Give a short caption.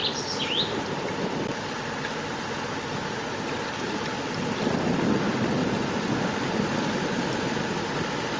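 A small yacht's inboard engine runs steadily while motoring along a canal, a constant drone with a steady hum.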